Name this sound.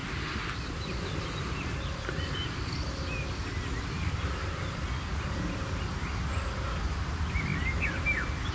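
steam locomotive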